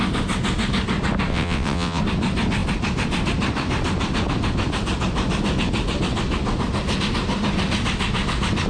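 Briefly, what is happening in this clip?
Train hauled by a BR Standard Class 2 steam locomotive running steadily along the line: a continuous rumble and rattle of wheels on the track.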